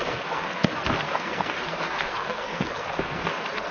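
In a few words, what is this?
stream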